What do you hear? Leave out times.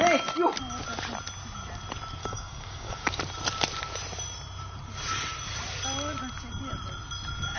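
Livestock bells on a moving caravan of pack camels ringing steadily, with scattered animal calls and clatter.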